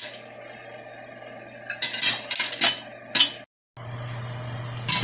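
Popcorn kernels popping inside a covered stainless-steel pot: two quick pops at the start, a few scattered pops between one and a half and three and a half seconds in, and a quick cluster near the end. A steady low hum sets in about three and a half seconds in.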